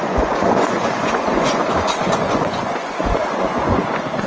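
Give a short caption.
Road noise heard from a car moving in city traffic on wet pavement.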